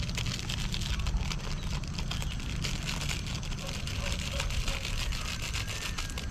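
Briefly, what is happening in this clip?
Rural morning outdoor ambience with a rooster crowing.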